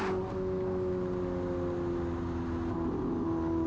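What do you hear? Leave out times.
Ferrari SF90's twin-turbo V8 with a Novitec sport exhaust accelerating hard at autobahn speed.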